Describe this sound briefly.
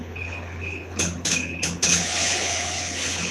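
Industrial steam iron hissing as it presses denim.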